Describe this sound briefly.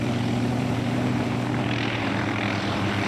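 Light helicopters running up and lifting off close by.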